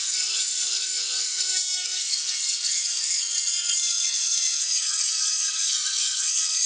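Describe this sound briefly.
Angle grinder with an abrasive cut-off disc cutting through a steel table saw blade: a steady, high-pitched grinding hiss over the motor's whine.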